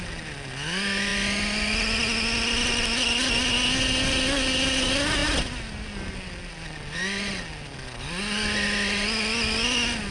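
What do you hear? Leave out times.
Small nitro glow engine of an RC monster truck revving up and down as it drives, heard close from a camera mounted on the truck.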